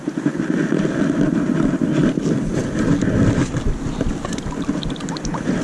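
A hooked fish splashing and thrashing at the water's surface as it is scooped into a landing net, with the net then lifted dripping out of the water near the end.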